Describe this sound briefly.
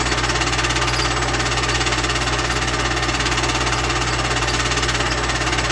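Steady mechanical whir from a running motor over a low, even hum, unchanging.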